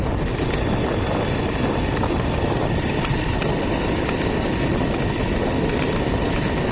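Motorcycle engine running steadily while the bike rides along a dirt road, under a dense, steady low noise.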